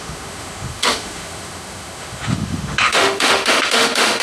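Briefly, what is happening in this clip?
Hammer striking a sheet-steel patch panel to fold its edge over.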